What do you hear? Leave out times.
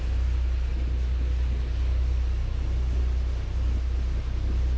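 Steady low drone of a cruise boat's engine under way, with wind buffeting the microphone and water rushing past the hull.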